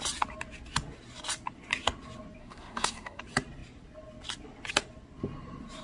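Tarot cards being handled and laid one onto another on a pile, making faint, irregular soft clicks and slides of card on card, one or two a second.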